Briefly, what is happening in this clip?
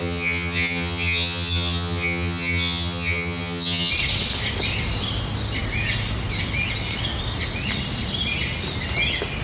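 Several wild birds singing and chirping, with many short calls and trills overlapping throughout, over a thin steady high tone and a few faint knocks.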